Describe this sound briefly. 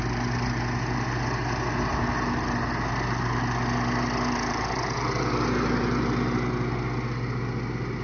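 Howard Price Turfblazer 48-inch walk-behind mower's engine running steadily under load while its blades cut grass.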